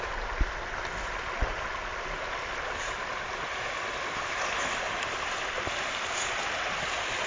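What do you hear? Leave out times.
Pangasius catfish splashing and churning at the pond surface as they feed, a steady watery rush.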